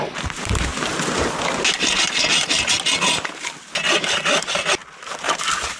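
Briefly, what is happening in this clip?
Hand saw cutting through wood in several runs of quick back-and-forth strokes, separated by pauses: firewood being cut.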